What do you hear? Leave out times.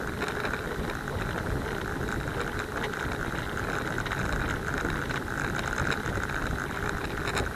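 Steady rushing of wind on the microphone and tyre noise on asphalt from a moving bicycle, with a few faint clicks.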